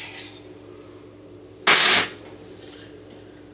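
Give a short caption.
Scattered small metal clinks and taps as the sheet-metal parts and screws of a Style Selections outdoor gas heater are handled and started by hand.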